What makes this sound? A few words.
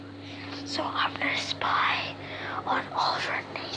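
whispering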